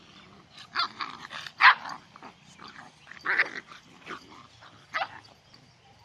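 Dalmatian and pointer puppies play-fighting, letting out short sharp barks and yaps in about six separate bursts, the loudest about one and a half seconds in.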